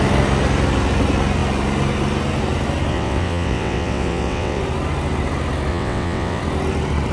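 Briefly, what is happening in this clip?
Diesel tractor engines working hard in a tractor tug-of-war.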